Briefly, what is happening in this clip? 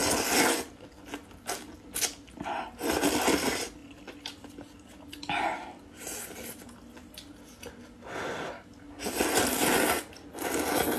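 Noodles in broth being slurped.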